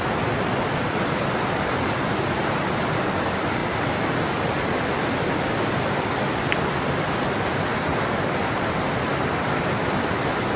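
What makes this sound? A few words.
running water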